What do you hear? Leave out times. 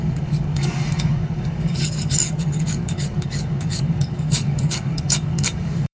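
A steel file scraped in many short strokes across the edge of a freshly oil-quenched knife blade of bearing steel, a file test for hardness after the quench.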